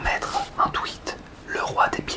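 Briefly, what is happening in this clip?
Whispered speech in French.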